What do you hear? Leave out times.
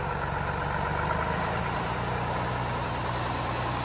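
Engine of a modified load-carrying truck running steadily.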